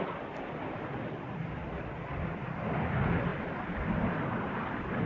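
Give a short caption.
BAE Hawk T1 jet's Adour turbofan heard from the ground as the jet flies a display manoeuvre: a steady, distant rumble without a clear tone.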